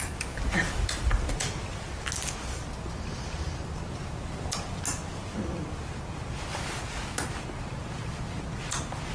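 About ten sharp clicks and light taps at irregular intervals, most of them in the first two and a half seconds, with a few low thumps among the early ones.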